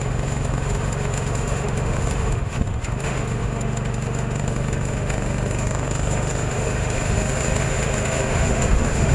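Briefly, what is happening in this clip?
An engine running steadily with a continuous low hum.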